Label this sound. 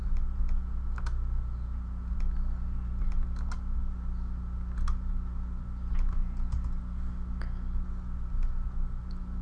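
computer keyboard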